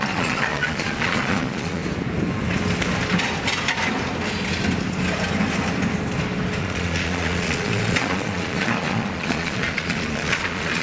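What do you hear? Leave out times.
Terex demolition excavator running, its diesel engine and hydraulics working steadily while its attachment crunches and breaks reinforced concrete. Chunks of concrete crack and tumble onto the rubble pile throughout.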